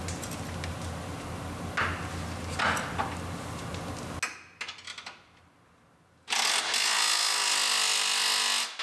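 Low background hum with a couple of sharp metal clicks. After a short quiet gap, a cordless electric impact wrench runs steadily for about two and a half seconds, doing the final tightening of the lower control arm's rear bushing bolt with the suspension loaded. It then stops, followed by a few small clicks.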